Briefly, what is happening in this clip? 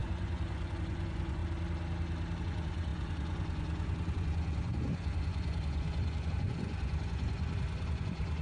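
Honda NC750X's liquid-cooled 745cc parallel-twin engine idling steadily.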